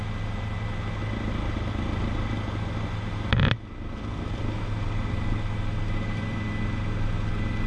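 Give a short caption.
Steady drone of a helicopter's rotor and engine heard from inside the cabin, with a thin steady high whine above the low hum.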